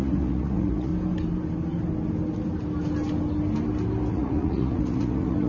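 Inside a moving Scania K230UB Euro V bus: the diesel engine's low rumble under a loud, steady whine at one pitch from the radiator cooling fan.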